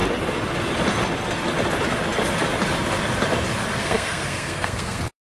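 Volks Electric Railway car running past along its track, a steady rail-running noise that cuts off abruptly about five seconds in.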